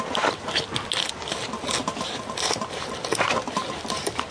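Filleting knife cutting along the backbone of a small yellowtail (horse mackerel) on a plastic cutting board: a run of short, irregular scraping clicks as the blade passes over the bones.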